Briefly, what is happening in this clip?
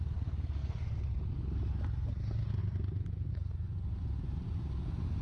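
Motorcycle engines running: a group of trail motorcycles riding up a rough, potholed road and past.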